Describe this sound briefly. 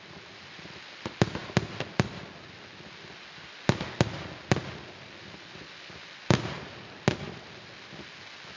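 Aerial firework shells bursting in a display: one bang, a short lull.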